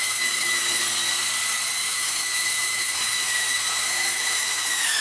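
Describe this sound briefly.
E-flite CX3 Huey coaxial electric micro RC helicopter in flight.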